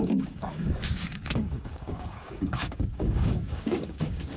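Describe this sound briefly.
Knocks and clatter of rope and gear being handled in a small fishing boat.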